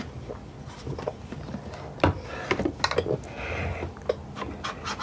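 Plastic clicks, knocks and rubbing from a Black + Decker CHV1410L DustBuster hand vac being handled as its sliding extension tube is pulled out, with a louder knock near the end.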